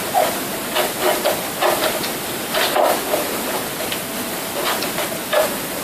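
Kittens moving about a carpeted cat tree: faint, irregular light taps and scratches, the loudest about two and a half seconds in.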